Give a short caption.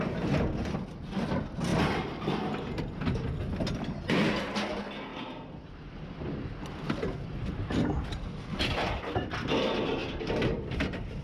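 Scrap metal being pulled off a pickup truck and thrown onto a scrap pile: a long run of sharp metal clanks and clatters, one after another, over a steady low rumble.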